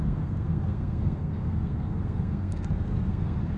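Steady low rumble of a car on the move, heard from inside the cabin, with a couple of faint clicks.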